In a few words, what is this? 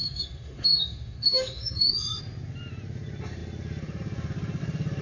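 mongoose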